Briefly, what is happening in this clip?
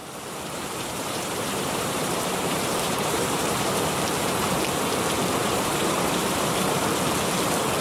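Steady rain falling, a recorded rain ambience laid over the footage.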